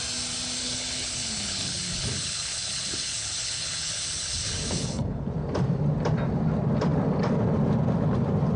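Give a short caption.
Live-steam 7.5-inch gauge locomotive venting steam in a loud, steady hiss.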